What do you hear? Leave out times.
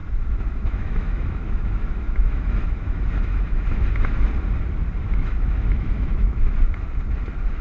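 Wind rushing over a helmet-mounted action camera's microphone while riding a road bike, a steady rumbling rush with the bike's running noise underneath.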